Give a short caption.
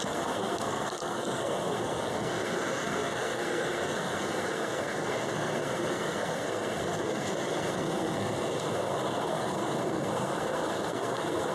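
A steady, even rushing noise that holds at the same level throughout, with no voices.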